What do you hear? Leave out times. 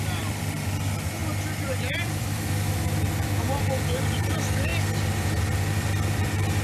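Pressure washer's electric motor and W98 pump running steadily with the gun's trigger held, the pump working under pressure; a steady low hum.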